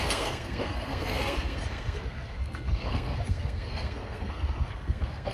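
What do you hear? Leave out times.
Wind buffeting the microphone over the rush and swish of water along the hull of a MacGregor 26D sailboat under sail, the water sound swelling in irregular surges.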